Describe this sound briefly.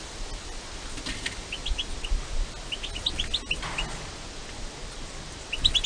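Small songbirds chirping in short runs of quick high notes, several times over.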